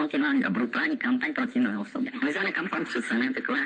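Hand-cranked wooden box 'street organ' playing back a looped recording of a man's voice, repeating the Czech phrase 'to je to' over and over while the handle is turned. The voice's pitch wavers throughout.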